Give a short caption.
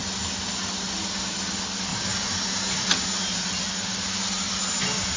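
Steady hum and whir of a running CNC 3D wire-bending machine.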